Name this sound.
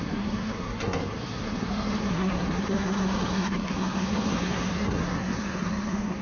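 truck engine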